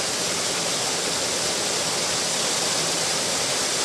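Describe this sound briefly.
Small waterfall spilling over a stone ledge into a pool below: steady splashing of falling water.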